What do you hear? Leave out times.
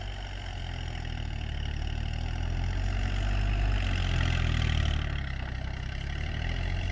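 Farm tractor engine running continuously as it works the field, its pitch and loudness rising and falling with the load.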